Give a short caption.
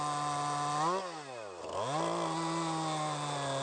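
Stihl two-stroke chainsaw cutting into a wooden post, revved hard with its pitch wavering under load.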